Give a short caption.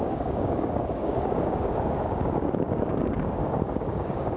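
Steady, loud wind rushing over the microphone of a camera on a hang glider in flight, a dense low rumble.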